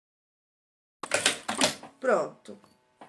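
Dead silence for almost two seconds, then a short run of sharp clicks and clatter from work being handled at a sewing table, with a brief falling vocal sound in the middle.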